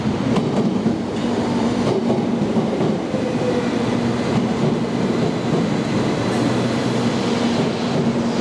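Shinkansen 700 series bullet train pulling into the platform and running past, a loud steady rumble and hum of the passing cars with a few sharp wheel clicks in the first couple of seconds.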